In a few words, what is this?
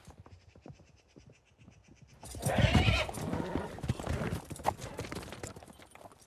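horse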